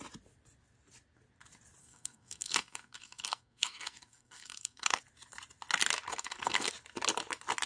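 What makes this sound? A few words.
paper wrapper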